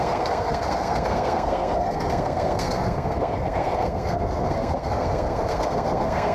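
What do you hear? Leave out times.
Wheeled summer bobsleigh running at speed down the concrete bobsleigh track: a loud, steady rolling rattle of wheels on concrete that holds unbroken through the banked curves.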